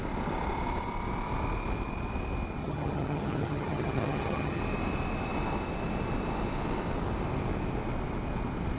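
Wind rushing over the microphone at riding speed on a Ducati Multistrada V4S, with the motorcycle's V4 engine running underneath. A faint engine tone rises and falls a little a couple of times.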